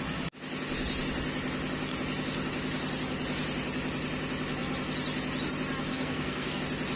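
A steady low mechanical hum that cuts out briefly about half a second in, with a couple of faint high chirps around five seconds in.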